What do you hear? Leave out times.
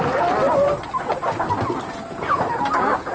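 A flock of hens clucking, with many short, overlapping calls throughout.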